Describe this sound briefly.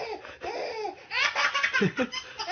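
Babies laughing hard in repeated peals of giggles, each burst broken into quick pulses, with short pauses between bursts.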